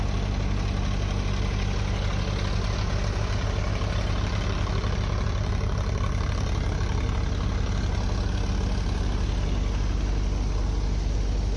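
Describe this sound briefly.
Tractor diesel engine running steadily, driving a Deepak multi-crop thresher at work, the engine and the thresher's machinery blending into one constant drone.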